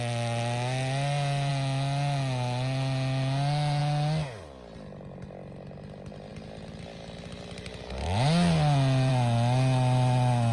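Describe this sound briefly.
Two-stroke chainsaw cutting through a large sycamore round at full throttle.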